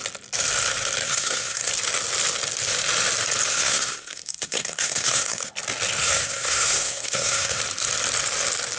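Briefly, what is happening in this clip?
Hands sifting and scooping through a heap of loose buttons in a wooden bowl: a dense, continuous clatter of buttons clicking against each other and dropping back into the pile.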